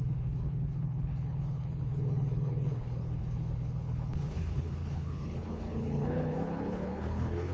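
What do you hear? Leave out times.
Supercharged Ford Mustang V8 heard from inside the cabin, running steadily at cruise.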